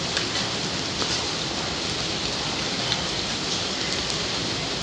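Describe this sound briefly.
Steady rainfall, an even hiss with scattered faint drips, in a long spell of continuous rain.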